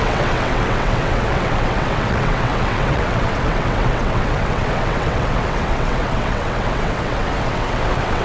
Soundscapes > Nature
Recorded 15:14 03/01/26 A bit before the viewpoint whose promontory separates the waves to the right and left of the cliff. After the first runner passes, a common cicada or grasshopper I can’t identify begins sounding. At the end a couple of runners stop to take photos. Also a sparrow calling now and then. Zoom H5 recorder, track length cut otherwise unedited.